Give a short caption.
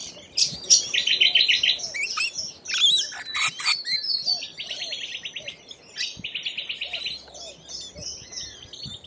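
A feeding flock of rainbow lorikeets chattering: overlapping shrill screeches and buzzy, rapid chattering calls that go on without a break.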